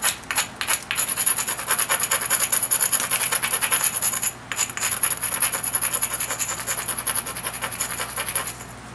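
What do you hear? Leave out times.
Edge of a banded obsidian knife being abraded with a hand-held stone: a few separate scraping strokes.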